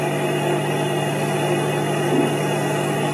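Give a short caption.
Steady low background hum, with faint knocks and rustles from a cassette deck mechanism being handled.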